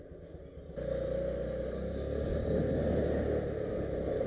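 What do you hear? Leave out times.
Honda scooter engine running as it is ridden along a street.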